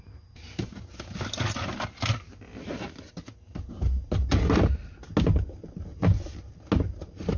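Plastic glove box bin being handled and fitted back into a 2014 GMC Sierra 1500's dashboard: rubbing and scraping of plastic, then several hollow knocks in the second half as its tabs are pushed into place.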